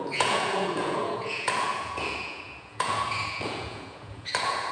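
Badminton rackets hitting a shuttlecock back and forth in a rally: sharp hits a little over a second apart, each followed by a brief ringing tone that dies away.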